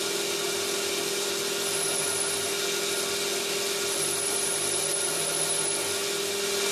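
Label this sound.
lathe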